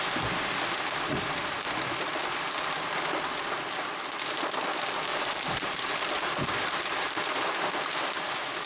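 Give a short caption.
Rain falling on a car's roof and windscreen, heard from inside the car: a steady hiss with scattered sharp hits of single drops.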